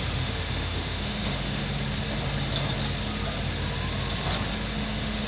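Diesel engine of a Caterpillar hydraulic excavator running steadily as a low hum, its note shifting slightly about one and a half seconds in.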